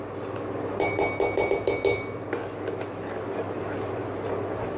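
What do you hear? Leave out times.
A steel spoon stirring thick rice-flour batter in a stainless steel pot.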